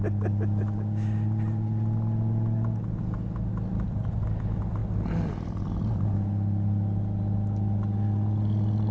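Honda Goldwing GL1500's flat-six engine running steadily while the motorcycle cruises, a constant low drone. Its note dips and shifts briefly about five seconds in, then settles again.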